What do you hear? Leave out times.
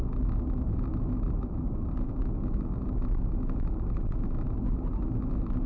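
Car driving at highway speed, recorded from the car itself: a loud, steady rumble of road, tyre and engine noise whose low drone shifts in character a few times.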